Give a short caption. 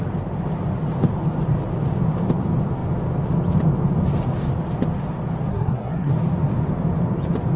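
Interior cabin noise of a 2018 BMW X5 xDrive30d on the move on a wet road: a steady low drone from the six-cylinder diesel and the tyres, with scattered light ticks over it.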